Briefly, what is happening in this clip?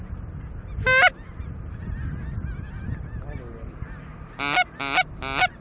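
Loud, close goose honks, each breaking sharply upward in pitch.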